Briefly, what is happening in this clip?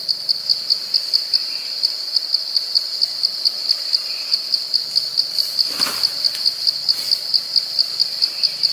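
Firewood chopped by hand.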